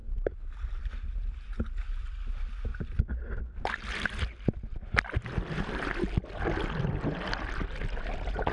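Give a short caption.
Water rushing and gurgling around a GoPro's waterproof housing as it is held underwater on a pole, over a steady low boat rumble.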